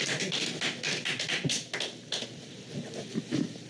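A quick, irregular run of light taps and clicks, about four or five a second, thinning out after about two seconds.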